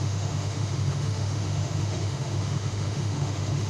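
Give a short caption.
Chicken, potatoes and onion sizzling in a soy-sauce braise in a nonstick wok, over a steady low hum.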